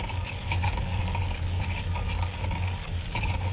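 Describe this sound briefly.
Airflow rushing over a camera mounted on a flying RC glider: a steady low wind rumble with a hiss above it.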